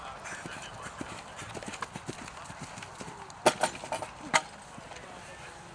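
A horse's hoofbeats on grass as it lands from a jump and canters away, a run of soft thuds in an uneven stride, with four sharp, much louder knocks close together a little under four seconds in.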